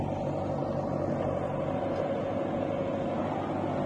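JCB 3DX backhoe loader's diesel engine running steadily at an even speed, with no revving.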